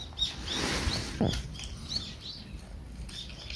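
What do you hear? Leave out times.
A dog chewing and mouthing napa cabbage leaves.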